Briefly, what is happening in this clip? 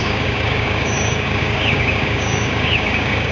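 A tractor engine idling steadily.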